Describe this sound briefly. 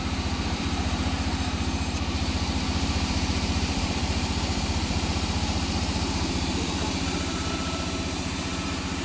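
Large sawmill band saw running steadily and cutting teak wood: the drive hums low and the blade gives a loud high hiss, which changes abruptly a few times.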